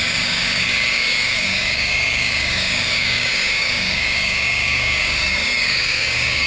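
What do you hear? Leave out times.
DeWalt rotary polisher spinning a wool pad against car paint, compounding out wet-sanding marks. It gives a loud, steady motor whine whose pitch wavers slightly.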